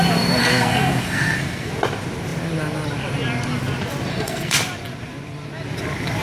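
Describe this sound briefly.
Voices calling across an open cricket ground, with sharp cracks of ball on cricket bat.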